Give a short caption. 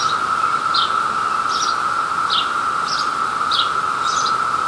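Steady, unbroken drone of a chorus of Brood II periodical cicadas.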